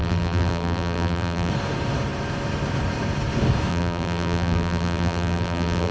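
Small motorboat under way at speed: steady engine drone mixed with the rush of wind and water, cut off suddenly at the very end.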